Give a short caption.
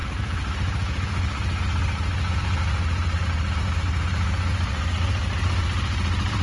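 KTM 390 Duke's single-cylinder engine catching at once on the starter and idling steadily through its stock exhaust.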